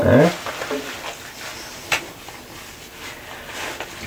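Hands lathering a wet Great Dane puppy's soapy coat in the bath: faint rubbing and squishing, with a single sharp click about two seconds in.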